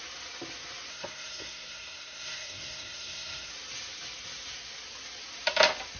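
Diced onions sizzling steadily in hot oil in a skillet as they are scraped in with a spatula, with a few light scrapes and taps. A brief clatter about six seconds in is the loudest sound.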